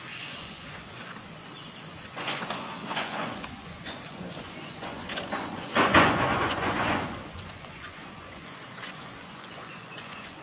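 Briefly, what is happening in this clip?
Steady high-pitched drone of an insect chorus, with scattered small clicks and rustles.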